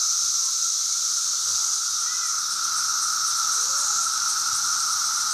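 Chorus of Brood X periodical cicadas: a steady, unbroken drone in two pitches, a lower buzz and a higher hiss.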